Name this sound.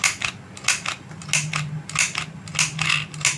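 sewing machine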